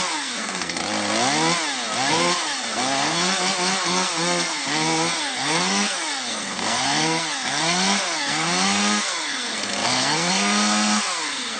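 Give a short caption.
STIHL MS211 two-stroke chainsaw engine running after its crankshaft seals were replaced.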